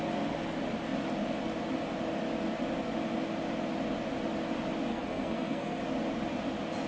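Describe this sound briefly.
Altair 8800 computer running, its cooling fan and power supply giving a steady hum of several tones.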